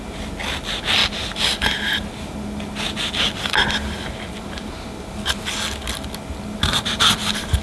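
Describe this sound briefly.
Knife cutting fresh strawberries on a wooden cutting board, hulling off the leafy tops and slicing the berries into rounds, in several short bursts of soft, crisp cuts.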